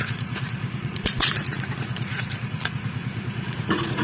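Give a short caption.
Clinks and knocks of dishes and utensils being handled.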